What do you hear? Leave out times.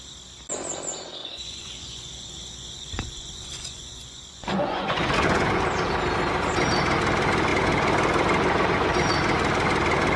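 Toy tractor's motor running steadily with an engine-like sound.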